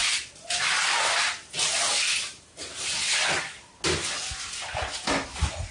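Long-handled floor broom sweeping a wet, soapy concrete floor in a series of hissing strokes, about one a second, with softer scuffs near the end.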